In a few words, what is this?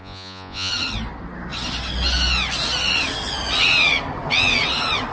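bird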